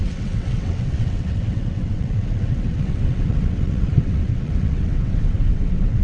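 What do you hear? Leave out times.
Car driving through a flooded road, heard from inside the cabin: a steady low rumble of engine and tyres in the floodwater, with wind noise on the phone's microphone.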